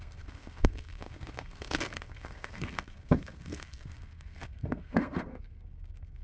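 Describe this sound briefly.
Black bubble-wrap plastic packaging crinkling and tearing in irregular bursts as it is cut with scissors and pulled open by hand.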